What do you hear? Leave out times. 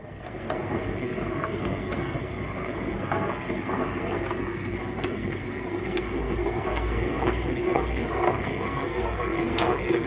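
H0e-scale C50 model diesel locomotive running past: a steady whir of its small motor and gearing with many quick clicks of the wheels on the track.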